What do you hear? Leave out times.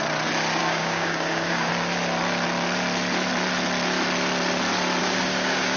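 Mud-bog truck engine running steadily at high revs as the truck churns through deep mud.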